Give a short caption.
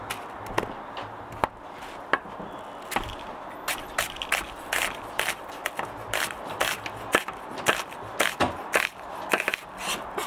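Knife chopping on a wooden cutting board.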